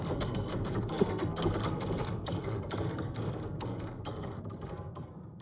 Florac, France - Spring fence
A spring fence, recorded with contact microphones. Using this fence makes some strange noises.
29 April, 13:10